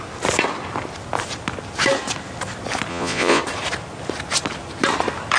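A string of light, irregular knocks and scuffs, about two a second.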